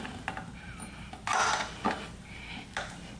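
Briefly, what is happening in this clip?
Harley-Davidson chrome flush-mount fuel cap being worked in and out of the tank's filler neck, pushed in and twisted to lock, giving small sharp metal clicks.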